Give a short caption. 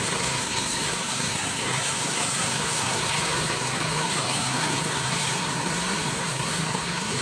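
Gravely Commercial 12 walk-behind tractor engine running steadily under load while its brush hog mower cuts through a thick pricker bush.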